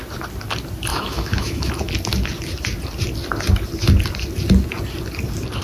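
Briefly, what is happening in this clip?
A toy poodle biting and chewing a dog cake out of a clear plastic cup: a run of small, irregular mouth noises.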